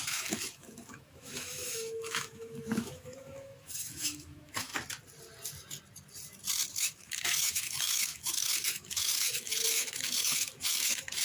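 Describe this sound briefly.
A blade scraping and shaving a dry sand-and-cement lump in quick repeated strokes, with the gritty powder crumbling away.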